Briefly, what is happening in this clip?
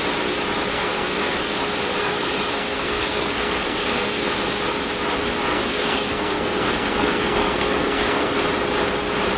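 Drum sander running steadily, a 120-grit sanding drum taking a pass off a Sitka spruce guitar top plate: a constant motor hum over the hiss of sanding.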